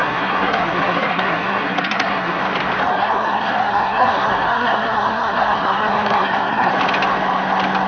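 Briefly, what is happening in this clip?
Steady engine roar with a constant low hum underneath, unbroken throughout, with a few faint clicks.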